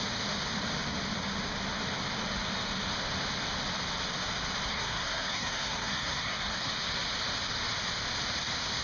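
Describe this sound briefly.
Ocean surf breaking and washing up the beach: a steady, even rush of waves.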